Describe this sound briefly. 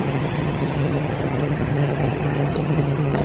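Steady city road-traffic noise heard from an e-bike in a bike lane beside slow, idling cars.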